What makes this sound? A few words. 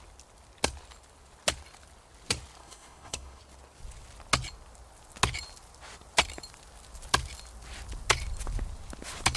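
axe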